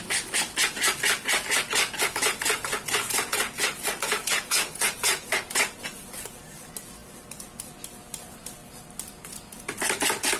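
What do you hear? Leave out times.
Wire whisk beating a dissolved ube milkshake-powder mixture in a plastic basin.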